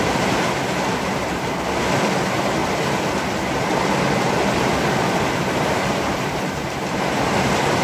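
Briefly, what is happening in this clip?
Heavy rain falling steadily, an even hiss that swells and eases slightly.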